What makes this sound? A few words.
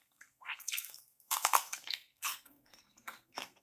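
chewing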